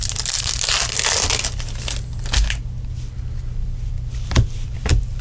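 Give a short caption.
Trading cards being flipped through by hand, rustling and sliding against each other in two spells, with five sharp clicks in between as single cards are snapped or set down.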